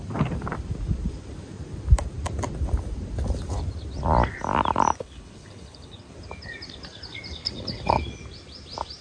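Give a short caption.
A small songbird singing: repeated fast trills of short, high, falling notes, over faint low rustles and thumps.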